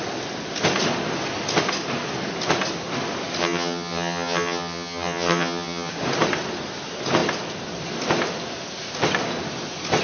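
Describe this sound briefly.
Power press stamping concealed-hinge parts from coil-fed steel strip.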